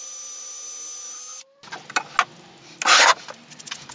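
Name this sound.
cordless drill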